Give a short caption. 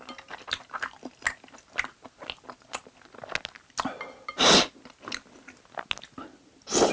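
Close-miked chewing of tteokbokki, soft, chewy rice cakes in thick sauce: wet mouth sounds and many small clicks, with a spoon now and then clicking against the glass bowl. Three louder moments stand out.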